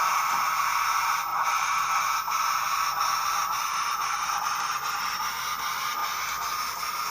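HO scale Canadian National 2-8-2 Mikado model steam locomotive with a Tsunami2 sound decoder, running with its train: a steady hissing rush that slowly fades as the train moves away.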